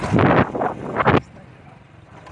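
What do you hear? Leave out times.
Steady road and engine rumble of a moving car heard from inside the cabin.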